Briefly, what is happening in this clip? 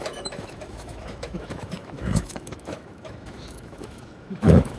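Film foley of a man stepping down from a horse-drawn wagon and walking across hard ground: scattered footsteps, light metal clinks and jingles, and horses shifting.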